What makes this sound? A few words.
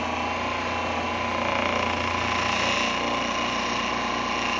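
buffing wheel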